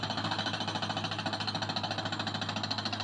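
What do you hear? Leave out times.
Hydraulic rock breaker on an excavator hammering rock with rapid repeated blows, over the steady low drone of diesel engines.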